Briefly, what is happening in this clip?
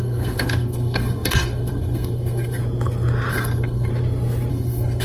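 LEGO Technic plastic parts being handled and pressed together.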